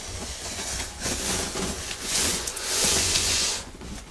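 Large cardboard monitor box being handled and turned over, its cardboard rubbing and sliding, with a louder scraping rub from a little past two seconds to nearly four seconds. A steady low hum lies underneath.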